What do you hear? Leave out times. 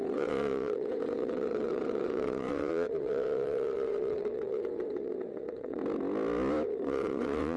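Gas Gas 250 dirt bike engine running hard, its revs rising and falling over and over as the rider works the throttle and gears, picked up close by a helmet camera. Many short knocks and clatter come through as the bike bounces over the rough, rocky trail.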